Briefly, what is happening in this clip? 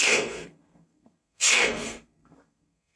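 A lifter's sharp, forceful breaths during a heavy barbell bench press (12 reps at 128 kg), one hissing burst with each rep.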